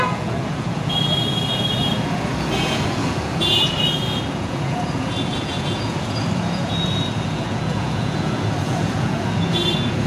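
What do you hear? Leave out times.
Street traffic with a steady engine rumble and frequent short horn toots.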